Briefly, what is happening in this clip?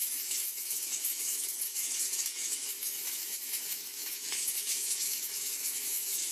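Stick (MMA) welding arc from a Sanrex 400 A DC inverter welder crackling and sizzling steadily as a No. 8 (about 4 mm) electrode burns at full current on thick steel plate. The arc runs smoothly without sticking or breaking off, which the welder calls running "like water".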